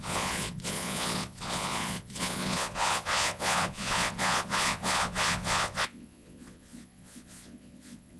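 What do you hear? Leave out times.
A small hardwood block rubbed back and forth by hand on a sheet of sandpaper laid flat, a quick even rhythm of rasping strokes.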